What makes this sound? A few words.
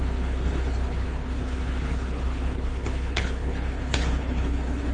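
vehicle engine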